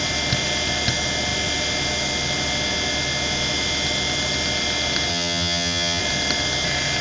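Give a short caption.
Quantum ProDrive LPS 270AT 3.5-inch IDE hard drive (4500 rpm) working through a benchmark.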